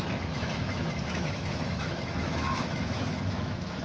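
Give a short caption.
Diesel switcher locomotive passing with its engine running.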